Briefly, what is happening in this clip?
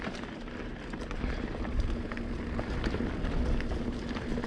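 Mountain bike rolling along a dirt trail: tyre noise over the ground with scattered clicks and rattles from the bike, over a steady low rumble of wind on the microphone.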